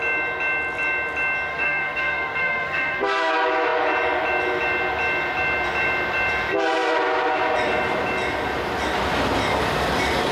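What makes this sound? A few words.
train horn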